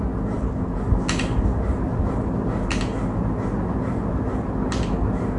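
Steady low background hum with three faint, sharp clicks spaced about one and a half to two seconds apart.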